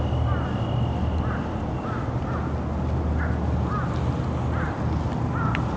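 Black-and-white stray cat purring close up as it is stroked: a steady, deep rumble. Short bird calls repeat in the background.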